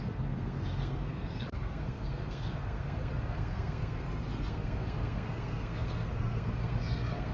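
A steady low motor drone, like an engine running, with faint short high chirps over it and a brief dropout about one and a half seconds in.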